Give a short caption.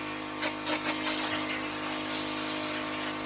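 Pressure washer running steadily, its motor and pump droning under the hiss of the water jet. The tone and level jump abruptly a few times.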